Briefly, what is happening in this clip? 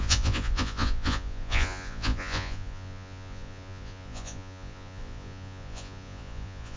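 Computer keyboard being typed on.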